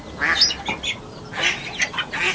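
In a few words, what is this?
duck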